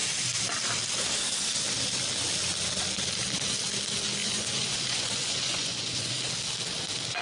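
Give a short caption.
Italian sausages sizzling in hot fat in a skillet over a gas burner, a steady frying hiss.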